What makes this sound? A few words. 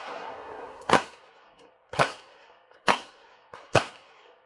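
handgun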